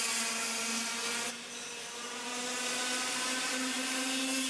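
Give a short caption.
Racing go-kart engines running at high revs, a high-pitched buzzing engine note that rises and falls as the karts accelerate and lift off.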